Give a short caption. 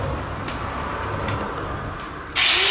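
Light knocks and rubbing as a part is fitted by hand against the vehicle's body.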